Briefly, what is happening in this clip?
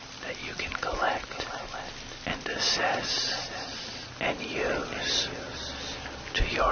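A soft whispered voice speaking in phrases over a steady background of rain.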